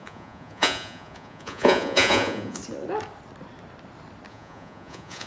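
Kitchenware knocked and set down: a sharp clack about half a second in, then a louder clatter with a brief ring about one and a half seconds in. Faint plastic-bag crinkles near the end as a filled ziploc bag is handled.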